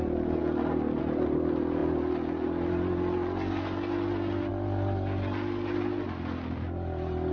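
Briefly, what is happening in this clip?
Honda 400EX ATV's single-cylinder four-stroke engine running steadily under way on a dirt trail.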